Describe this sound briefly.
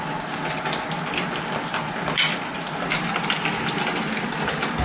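Tomato sauce simmering in a pan, a faint steady bubbling dotted with small pops and crackles.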